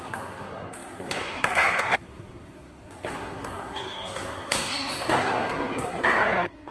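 Table tennis rally: the ball clicking off the bats and the table, back and forth, echoing in a large hall.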